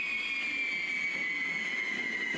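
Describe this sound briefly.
Fireworks fixed to a fire beast's head burning and spraying sparks: a hissing burn with a loud whistle that slides slowly down in pitch.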